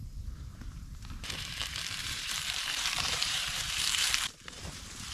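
Sliced potatoes frying in a pan set on campfire embers: a steady sizzle with small crackles that sets in about one and a half seconds in. It breaks off abruptly near the end and starts again.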